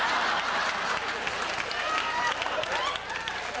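Studio audience laughing and applauding in a steady, dense wash.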